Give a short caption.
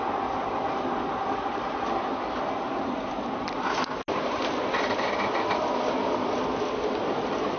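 Trieste–Opicina tram running downhill on its steep section: a steady rumble and rattle of wheels on rails, heard from inside the car.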